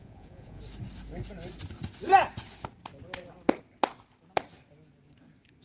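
A man's shout, then four sharp hand claps in quick succession over about a second.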